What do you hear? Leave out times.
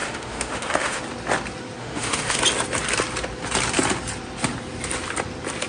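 Aluminium foil crinkling in irregular bursts as gloved hands peel it open.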